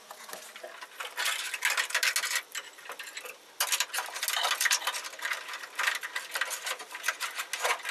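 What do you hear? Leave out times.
Rustling wires and clicking, rattling plastic connectors as a wiring harness is handled and routed under a truck's dash.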